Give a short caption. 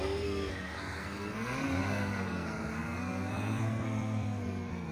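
Snowmobile engine revving under load, its pitch rising and falling as a Lynx Boondocker pulls a disabled sled on a tow rope through deep powder.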